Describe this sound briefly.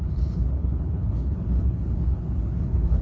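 Cabin noise of an Airbus A350-1000 with Rolls-Royce Trent XWB engines, heard from a window seat over the wing.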